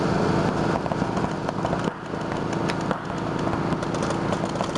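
Paintball markers firing rapid strings of sharp pops across the field, starting about a second in and coming thicker towards the end, over a steady engine-like hum.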